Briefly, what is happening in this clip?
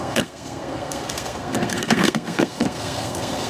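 Scattered sharp clicks and snaps from airsoft gunfire and BBs striking branches in woodland, with two short bursts of quicker crackling.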